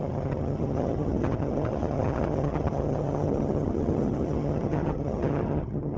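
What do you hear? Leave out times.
Wind rushing over the action camera's microphone during a fast ski descent, mixed with skis hissing and scraping across hard, wind-packed snow.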